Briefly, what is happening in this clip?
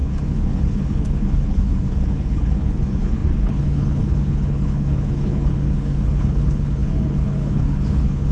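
Airliner cabin noise while taxiing after landing.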